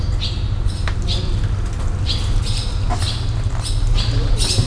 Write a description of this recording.
tallinn, former prison patarei, inner yard, swallows